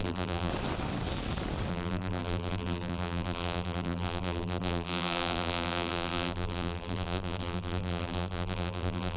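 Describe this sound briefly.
Drone motors and propellers humming steadily at one pitch, heard through the aircraft's own microphone.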